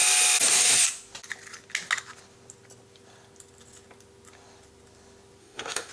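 DeWalt cordless drill running with a high whine for about a second, then light clicks and taps of small parts being handled.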